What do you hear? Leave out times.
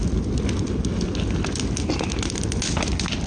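Large teepee-stacked bonfire of branches burning after being lit, with a steady low rush and frequent sharp crackles and pops of the burning wood.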